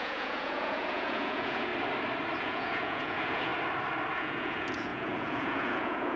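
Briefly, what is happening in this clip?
Jet noise from the Red Arrows' formation of nine BAe Hawk T1 jets flying past, a steady rushing sound that holds level throughout.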